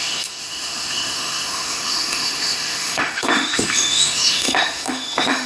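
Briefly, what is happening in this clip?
Steady high insect chirring.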